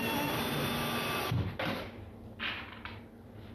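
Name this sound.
power drill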